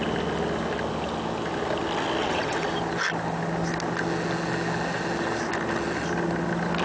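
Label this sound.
RC boat motor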